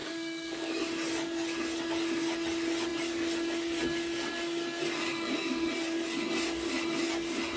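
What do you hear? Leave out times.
Handheld vacuum cleaner switched on: its motor spins up with a quickly rising whine and settles into a steady, high hum with a strong rushing hiss.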